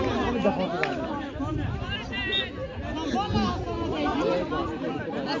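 Many voices of spectators and players chattering and calling out at once, with laughter about a second in.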